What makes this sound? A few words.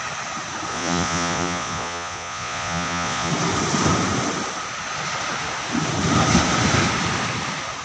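waves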